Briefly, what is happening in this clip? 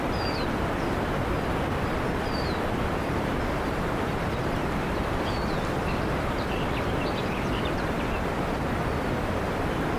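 Steady, even hiss with faint high chirps scattered through it.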